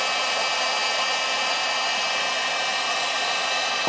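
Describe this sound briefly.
Heat gun blowing steadily with a whirring fan whine as it shrinks heat-shrink tubing over a soldered cable joint.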